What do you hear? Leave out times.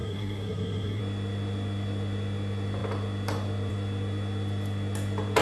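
Motor of a Gemsy industrial sewing machine humming steadily while the needle is not running, with a few sharp clicks from handling at the machine.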